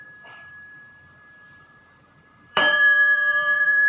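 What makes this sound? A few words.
bell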